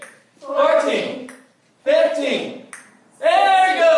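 A group of high, young voices calling out together three times, about a second and a half apart, each call falling in pitch at its end: children shouting counts in unison during push-ups.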